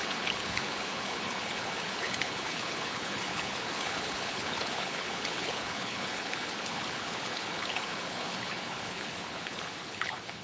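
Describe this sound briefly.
Steady wash of water noise.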